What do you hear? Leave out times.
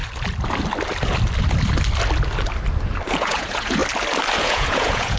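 Water splashing as a hooked trout thrashes at the surface and is netted in a shallow stream, with wind buffeting the microphone.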